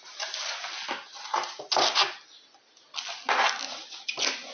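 Rustling and light knocks of a large hardback picture book being handled and lifted, with a sharper knock about two seconds in and another near the end.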